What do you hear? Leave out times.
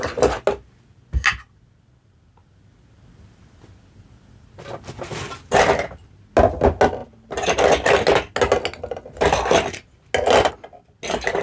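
Hard plastic toy food pieces and toy dishes clattering and clicking as they are handled and set down, in irregular bursts.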